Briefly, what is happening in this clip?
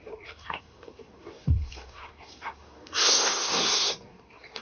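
A man slurping yakisoba noodles loudly, three long slurps.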